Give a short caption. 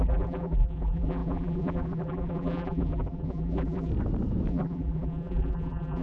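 Heavy wind noise on the microphone of a camera on a moving bicycle: a steady, loud low rumble with rapid flutters throughout.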